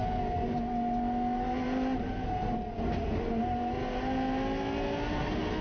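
Lamborghini Huracán Super Trofeo's naturally aspirated V10, heard from inside the race car's cockpit, running hard at fairly steady revs on track. There is a brief break in the note about two and a half seconds in, then it pulls again.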